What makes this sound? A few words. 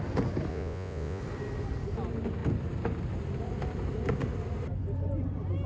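ambient noise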